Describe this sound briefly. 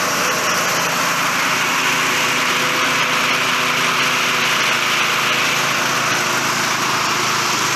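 Small-engine-driven rice thresher running steadily while rice stalks are fed into its threshing drum.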